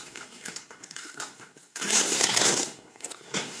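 Fabric honeycomb grid being peeled off the front of a strip softbox: the fabric rustles and crinkles, then a louder rip of the hook-and-loop fastening lets go about halfway through, lasting just under a second.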